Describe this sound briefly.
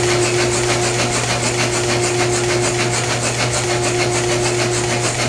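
Chevy II 181 cubic-inch four-cylinder engine turned over at about 200 rpm by a Simtest stand's drive motor for break-in.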